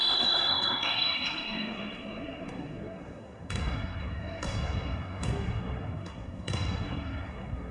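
A handball bouncing on the sports-hall floor about five times, roughly a second apart, each thump echoing in the large hall. Before the bouncing, a high ringing tone fades away over the first few seconds.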